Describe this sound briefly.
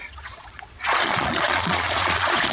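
Water splashing and sloshing as a snorkeller swims and paddles through a shallow river, in uneven bursts with quieter lulls between them.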